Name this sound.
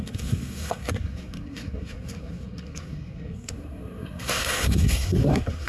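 fuse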